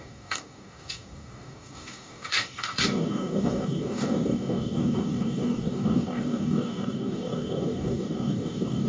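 Butane torch clicked twice to light, the second click catching, then its flame hissing steadily as it is held over the wet silicone-laced acrylic pour paint. A few faint handling clicks come before it.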